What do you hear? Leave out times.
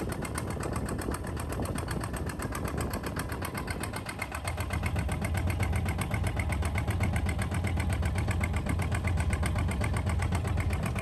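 Kubota ZT155 DI single-cylinder diesel engine of a two-wheel hand tractor running steadily while driving, a rapid, even chugging.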